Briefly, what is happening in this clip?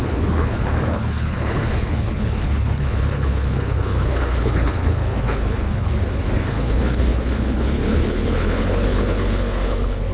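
Motorcycle on the move: a steady rush of riding wind on the microphone over the engine's drone, with the engine pitch rising and falling a few times.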